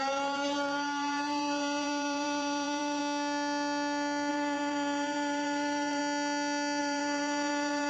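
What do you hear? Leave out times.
Birds chirping over a low steady background.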